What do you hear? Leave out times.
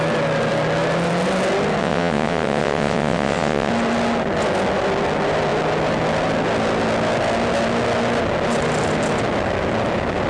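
Saloon racing car's engine heard from inside the car under race load, its pitch climbing repeatedly as it accelerates and dropping back at each lift or gear change. Steady wind and road noise runs underneath.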